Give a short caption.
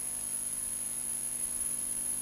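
Steady electrical hum with a high-pitched whine, no speech.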